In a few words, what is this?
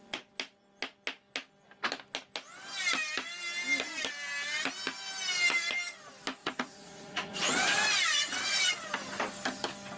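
hammer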